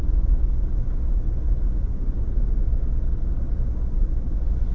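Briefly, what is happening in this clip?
A car driving along a road.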